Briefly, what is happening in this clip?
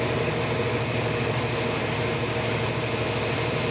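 Sawmill running steadily with its saw cutting through a large trembesi (rain tree) log: a continuous machine drone with a whine over it.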